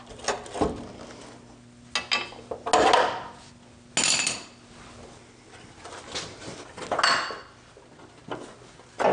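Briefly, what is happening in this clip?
Irregular metal clanks, knocks and rattles as a rusty steel radiator core support is worked loose and lifted off the front frame of a Chevy K10 pickup.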